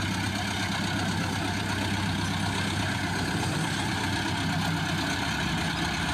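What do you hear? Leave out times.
Farm tractor's diesel engine running, growing steadily louder as the tractor drives closer.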